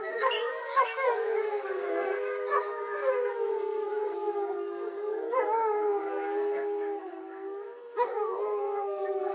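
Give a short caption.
Several wolves howling together in a chorus: many long howls overlap at different pitches, sliding up and down, with shorter sharp rising-and-falling calls breaking in now and then. The chorus is set off by one male howling in protest as his mate is led away, and the rest of the pack joining in.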